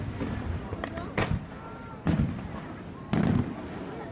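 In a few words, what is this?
fireworks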